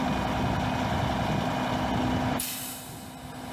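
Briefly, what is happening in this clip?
The Mack EM6-300 six-cylinder turbo diesel of a 1987 Mack RS686LS dump truck running.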